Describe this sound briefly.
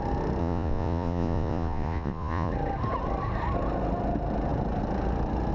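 Racing kart engine heard onboard at full race pace. Its pitch rises along the straights and drops into the corners, over a steady low rumble of wind on the microphone. Other karts' engines run close by.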